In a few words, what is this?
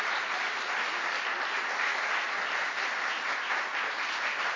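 applause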